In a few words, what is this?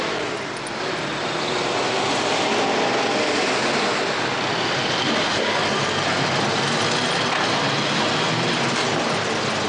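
car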